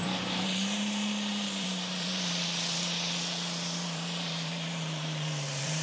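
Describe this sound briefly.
Turbocharged International Harvester diesel pulling tractor (Altered Farm class, 466 cubic inch with a Borg Warner S300 turbo) making a full pull against the sled.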